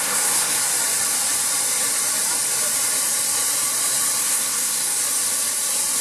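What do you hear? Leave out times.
Steady steam hiss from the narrow-gauge saddle-tank steam locomotive Elidir.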